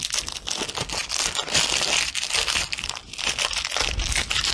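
Clear cellophane wrapper from a deck of playing cards being peeled away and crumpled in the hand: a continuous run of crisp crinkling crackles.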